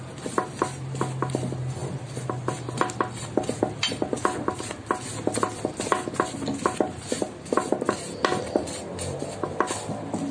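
Silicone spatula scraping whipped cream across a cake and clicking and clinking against the rim of a stainless steel cake ring, in many quick irregular taps while the cream is smoothed flat.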